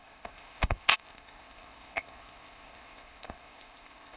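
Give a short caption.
Off-road motorcycle engine running steadily while riding a rough dirt trail, with scattered sharp knocks and rattles as the bike and camera jolt over the ground.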